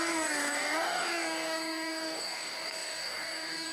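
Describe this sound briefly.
Condor Magic EVO 4 RC motor glider's motor and propeller spooling up to a steady whine on a hand launch.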